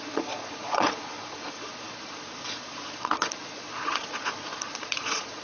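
Tools and packs being handled in a hard-shell, aluminium-framed tool case: a sharp knock about a second in, a quick pair of clicks a little past three seconds, then lighter clicks and rattles as an item is lifted out.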